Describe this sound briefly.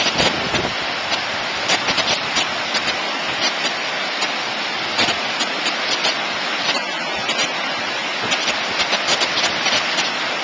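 Steady rushing of high spring floodwater pouring over a river dam and churning through the whitewater below it.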